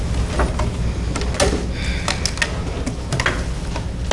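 Scattered light clicks and taps from a laptop being handled and buttons pressed on a wall-mounted control panel, the loudest a quick double click near the end, over a low steady room hum.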